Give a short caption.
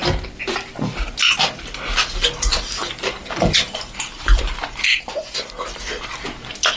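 Close-up eating sounds: chewing and biting sauced, batter-fried sweet and sour pork (tangsuyuk), with wet mouth sounds and small clicks of wooden chopsticks and plastic containers.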